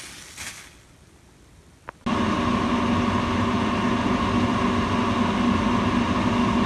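A steady mechanical hum from a fan or motor, with a constant drone and no change in pitch, starting abruptly about two seconds in after a nearly quiet opening.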